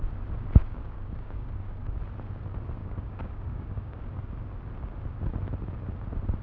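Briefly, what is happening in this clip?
Steady low hum and hiss of an old film soundtrack.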